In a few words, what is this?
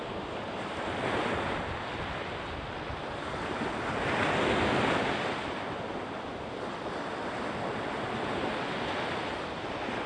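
waves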